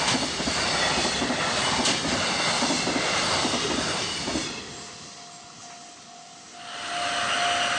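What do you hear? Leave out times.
Freight train of hopper and tank wagons passing at high speed, its wheels clattering rhythmically over the rail joints.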